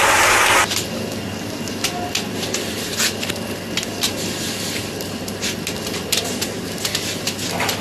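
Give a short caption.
A mass of burning wooden matchsticks makes a loud, steady rushing hiss of flame.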